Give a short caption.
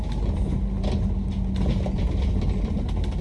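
Double-decker bus running along a city road, heard from inside the upper deck.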